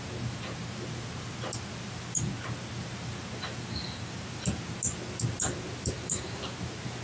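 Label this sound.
computer mouse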